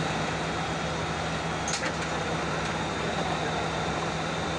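Steady drone of airport ramp machinery: a constant low hum under an even rushing noise, with a thin high whine held throughout. A couple of faint clicks come about two seconds in.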